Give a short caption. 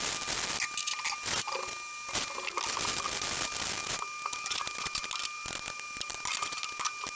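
Cardboard packaging and plastic wrap handled and pulled open: crinkling, tearing and scraping, with small knocks of parts being moved and set down.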